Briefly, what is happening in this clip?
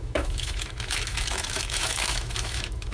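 Clear plastic stamp-set packages being handled.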